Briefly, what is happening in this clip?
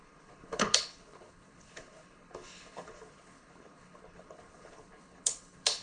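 Plastic parts of a Teenage Engineering PO-80 Record Factory kit being handled and fitted together: irregular light clicks and taps.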